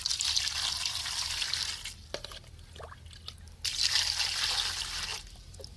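Water poured in a stream into a steel basin holding live spiny eels, splashing and hissing, to rinse the mud off them. It pours twice: for about two seconds at the start, and again from about three and a half seconds in, with a few small splashes between.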